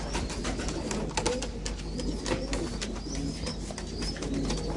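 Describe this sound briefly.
Domestic pigeons cooing over and over, low rolling coos, with a steady high chirping running behind them.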